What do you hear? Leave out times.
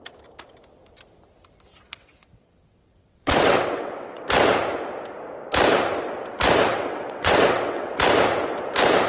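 AR-15 rifle firing single shots in quick succession.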